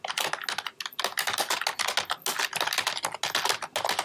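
Typing on a computer keyboard: a quick, even run of key clicks, about five to seven a second, as a short phrase is typed out.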